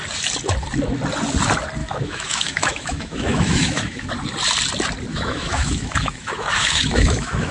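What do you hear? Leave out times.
Wind gusting over the microphone with the wash of sea water, uneven and without any steady engine note.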